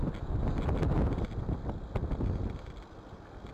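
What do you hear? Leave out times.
BMX bike ridden over concrete with the sound picked up by a chest-mounted action camera.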